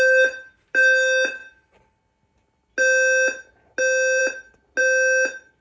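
Ceiling speaker-strobe of a Notifier NFS2-3030 voice-evacuation fire alarm system sounding the temporal-three evacuation tone: half-second pulses of a low, buzzy tone in groups of three with a pause between groups. Two pulses end one group, then after the pause a full group of three sounds.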